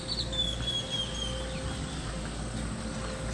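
A bird calling: three quick high notes, then a long, slightly falling whistle, over a steady outdoor background hum.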